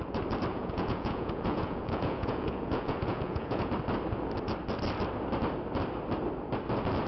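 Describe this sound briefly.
Aerial fireworks display.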